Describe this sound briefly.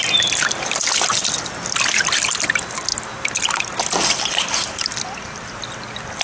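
Nova Scotia duck tolling retriever puppy pawing and splashing at the water in a shallow plastic kiddie pool: irregular bursts of sloshing and dripping.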